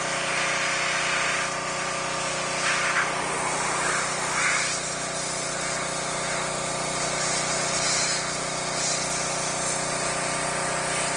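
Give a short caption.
Pressure washer running steadily, its high-pressure water jet hissing against a transmission case; the spray noise swells and fades as the jet sweeps across the casing over a constant machine hum.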